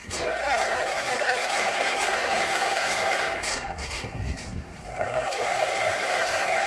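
Steam locomotive's chime whistle on the 1880 Train, several notes sounding together. One long blast of about three and a half seconds starts about half a second in, and a second long blast begins about a second and a half after the first ends.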